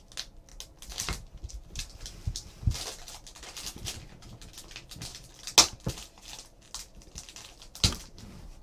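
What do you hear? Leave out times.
A trading-card pack wrapper being torn open and crinkled, and the cards inside handled: a string of crackles and rustles with a few sharper snaps.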